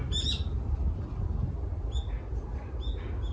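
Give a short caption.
Birds calling in the trees: scattered short, high chirps.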